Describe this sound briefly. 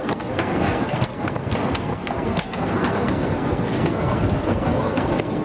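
Horse-drawn rail trolley running along its track: a steady rattle and clatter of wheels on the rails, with sharp clicks scattered throughout.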